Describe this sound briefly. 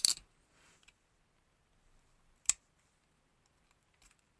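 Small flat blade scraping excess cured epoxy resin off the seam of a cast lipless minnow lure body.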